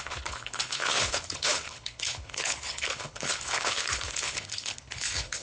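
Foil wrapper of an Upper Deck Series Two hockey card pack crinkling as it is handled and torn open by hand, in many short, irregular rustles.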